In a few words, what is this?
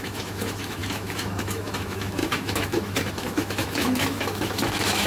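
whisk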